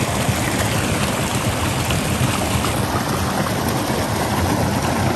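A high-volume spring-fed stream running steadily over its shallow bed, an even rush of flowing water.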